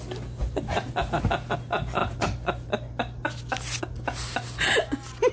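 A woman's stifled laughter: quick breathy chuckles, about four or five a second, with a few short voiced notes near the end.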